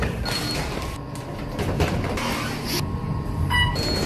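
Elevator call button pressed, with a short high beep about half a second in; near the end a brief ringing chime of the kind an elevator gives on arrival.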